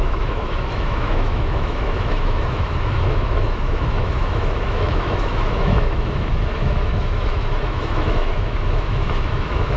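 Steady wind rush and low rumble on the microphone of a camera riding along on a moving bicycle.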